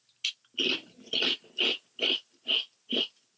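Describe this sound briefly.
A baked potato chip bitten and chewed with the mouth close to the microphone: one sharp crunch.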